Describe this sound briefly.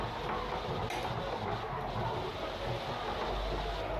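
Scattered clicks and light knocks of a screwdriver and stiff cables being worked into the terminals of a plastic meter box.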